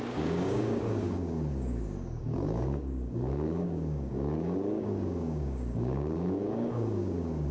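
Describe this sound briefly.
Mitsubishi Montero Sport's diesel engine being revved over and over through an aftermarket turbo-back exhaust with twin tips.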